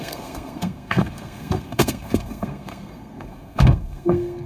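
A Tesla Model S driver's door being handled: several light knocks and clicks while getting into the seat, then the door shuts with one loud thump near the end. Right after it a steady tone starts as the car audio comes on.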